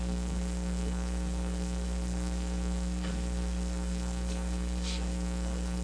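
Steady electrical mains hum with its evenly spaced overtones, unchanging throughout. A few faint soft knocks and rustles, and a brief soft hiss about two-thirds of the way through.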